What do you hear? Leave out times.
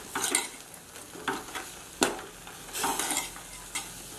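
Steel spoon stirring a thick, crumbly flour-and-water mixture in a stainless-steel pot, scraping and knocking against the pot's sides and bottom in irregular strikes.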